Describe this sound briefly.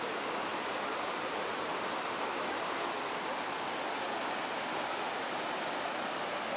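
Waterfall rushing steadily, with water cascading over smooth rock slabs.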